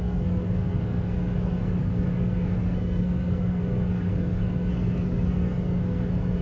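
Boeing 737 cabin noise while taxiing: the turbofan engines at idle give a steady drone with a strong low hum and a rumble, heard from inside the cabin.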